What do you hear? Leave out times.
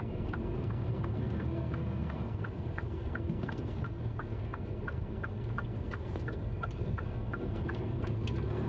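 Truck's diesel engine running steadily under way, heard from inside the cab.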